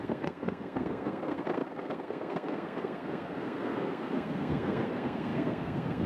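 Strong wind buffeting the microphone in uneven gusts, over the faint steady rumble of a freight train crossing a distant bridge.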